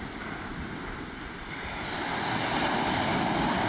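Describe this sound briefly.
Small waves breaking and washing up a sandy beach.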